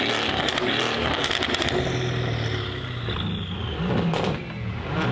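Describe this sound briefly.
Mercedes S63 AMG W221 twin-turbo V8 through a custom exhaust. It runs with a deep, steady drone and a faint falling turbo whistle.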